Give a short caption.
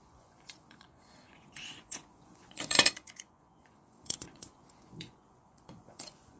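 Boiled crayfish shells cracking and snapping as they are broken open and peeled by hand: irregular sharp cracks.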